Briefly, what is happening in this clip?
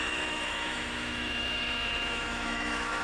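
Freya 90 model helicopter's glow engine and rotors running in flight, the pitch rising and falling as it manoeuvres.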